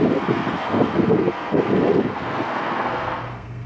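Wind buffeting the microphone in uneven gusts, dying away near the end.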